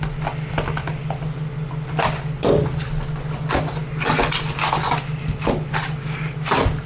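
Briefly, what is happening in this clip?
Clear plastic wrapping crinkling and tearing as it is handled and pulled off a trading-card box, with scattered clicks from plastic card cases being handled.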